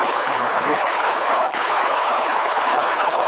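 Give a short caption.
Diesel engine of a Volvo BM L160 wheel loader running steadily, heard close at the open engine bay as an even, unchanging noise.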